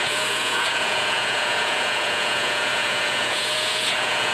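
Jinke JK-2 handheld electric vacuum cleaner running steadily, switched on with its body button: an even, loud rushing of motor and airflow.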